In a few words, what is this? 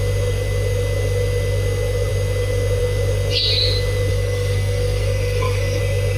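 room tone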